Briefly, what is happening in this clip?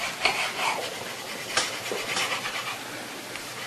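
Raw beef being sliced thin with a sharp knife and handled on a wooden cutting board: faint, irregular soft scrapes and rubs.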